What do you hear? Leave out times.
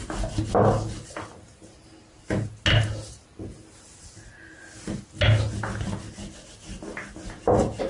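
Wooden rolling pin rolling out a thin round of dough on a silicone mat: soft rubbing strokes broken by several irregular sharp wooden knocks as the pin is set down and picked up.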